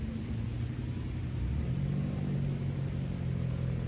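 Low hum of a road vehicle's engine, its note stepping up and growing louder about two seconds in as it accelerates.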